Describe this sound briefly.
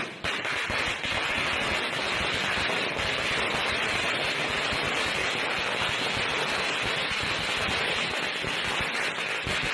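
A long chain of small firecrackers (a ladi) going off one after another along the ground.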